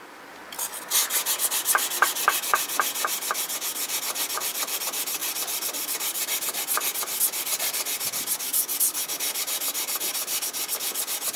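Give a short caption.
Steel blade of a Tosa-style multipurpose kitchen knife being rubbed back and forth on a wet whetstone.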